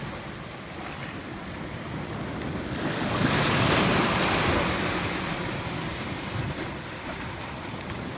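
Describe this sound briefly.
Atlantic surf breaking on the shore.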